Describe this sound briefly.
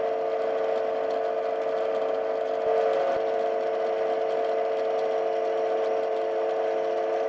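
TV16 lathe running steadily as a twist drill in the tailstock chuck bores into a spinning duralumin blank: an even machine hum with several held tones.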